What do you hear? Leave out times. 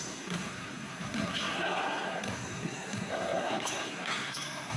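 Basketball game on a wooden indoor court: the ball bouncing on the floor, with sharp knocks scattered throughout, and players' voices calling out to each other in a large gym hall.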